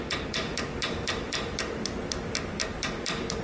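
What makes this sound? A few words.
hammer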